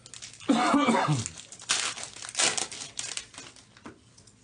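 Foil trading-card pack wrappers crinkling and cards being handled in gloved hands, in several short crinkles, with a brief voice about a second in.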